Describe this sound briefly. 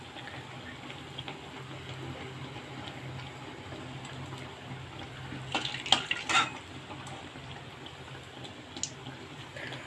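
A slotted metal spoon clinking and scraping against a metal karai while a teler pitha fries in sizzling oil.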